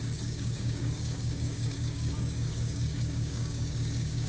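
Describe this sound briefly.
Cheese sauce simmering in a large stainless steel pot as it is stirred with a wooden spoon: a steady bubbling hiss with faint pops, over a low steady hum.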